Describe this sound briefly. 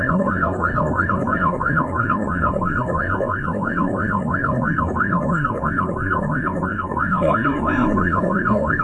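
Ambulance siren in a rapid yelp.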